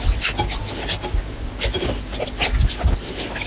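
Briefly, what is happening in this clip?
Hands squeezing and kneading wet, freshly activated slime: a dense, irregular run of sticky clicks, crackles and squelches, with a few low thumps.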